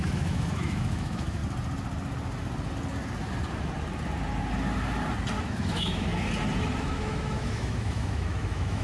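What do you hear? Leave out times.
Road traffic.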